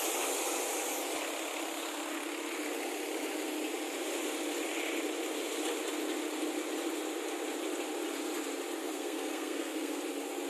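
Vardhman threshing machine running steadily, driven by a Mahindra 275 DI tractor: an even, constant machine noise with a faint hum.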